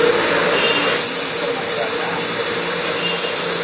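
Steady hissing with a steady hum underneath, the sound of a machine running; the hiss grows brighter about a second in.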